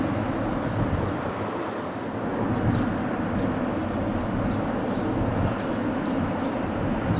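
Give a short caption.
Steady rumble of jet engines at taxi idle as a Boeing 777 airliner taxis, with a faint steady hum running through it.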